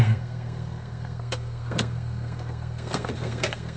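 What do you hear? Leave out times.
A light tow plane's engine running at low power a short way ahead, a steady low drone, as it takes up the slack in a glider's tow rope.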